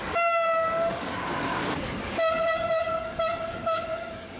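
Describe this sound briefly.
Several different train horns in quick succession, from clips cut one after another: about six blasts, some single long tones and some two-tone or in short sequences. Under them run the rumble and wheel clatter of passing trains, and the sound changes abruptly at each cut.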